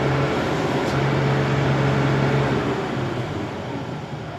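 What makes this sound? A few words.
vehicle engine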